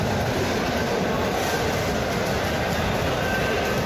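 Steady, even background noise with a low rumble and no distinct events; no single source stands out.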